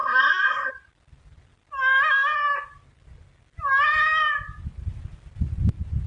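Domestic cat meowing three times, each call about a second long, with a pause of about a second between them. Low scuffling noise follows, with one sharp click near the end.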